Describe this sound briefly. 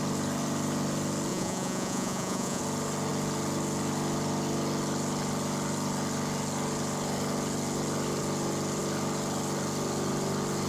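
Ragwing Stork ultralight's nose-mounted engine running on a ground test, holding a steady speed as it turns its propeller.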